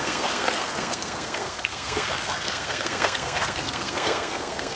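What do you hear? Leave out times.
Small waves lapping against shoreline rocks: a steady wash of water with many small splashes and clicks.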